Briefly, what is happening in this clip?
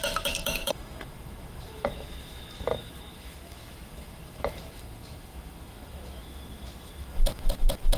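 Glass dishes and kitchen utensils clinking.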